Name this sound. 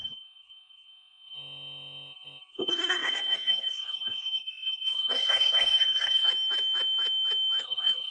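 ringing tone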